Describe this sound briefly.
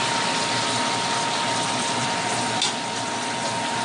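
Red wine sizzling as it hits a hot stainless steel pot of seared beef short ribs.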